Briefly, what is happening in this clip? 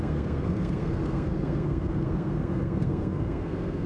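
Car driving through city streets: a steady low rumble of engine and road noise.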